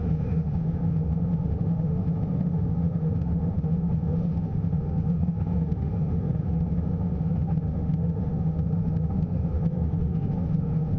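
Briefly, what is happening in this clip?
Steady low rumble of wind and road vibration picked up by a camera riding on a moving bicycle.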